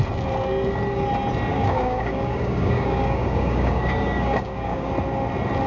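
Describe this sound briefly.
New Holland 170S skid steer's diesel engine running steadily under load while it pushes and lifts snow, with a steady whine over the drone that shifts slightly in pitch.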